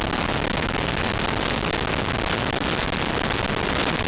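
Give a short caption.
Steady, loud rushing noise of an RC Sky Surfer electric motor glider in flight, picked up by its onboard camera: airflow over the microphone mixed with the drone of the motor, unchanging throughout.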